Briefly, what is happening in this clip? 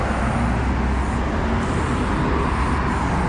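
Steady outdoor background noise, mostly a low rumble.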